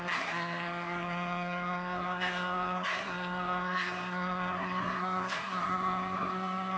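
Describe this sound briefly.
Tractor-driven crusher running steadily while palm fronds are fed into it, with frequent sharp knocks as the cutting blades chop the fronds.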